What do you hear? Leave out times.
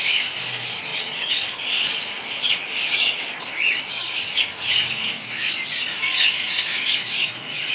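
A brood of parrot nestlings calling together in the nest: a constant raspy chattering of many short, overlapping chirps.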